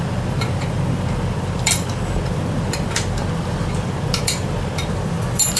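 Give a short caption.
Hammer blows and metal clinks on a steel bearing mold fixture as it is worked loose from a freshly poured babbitt bearing.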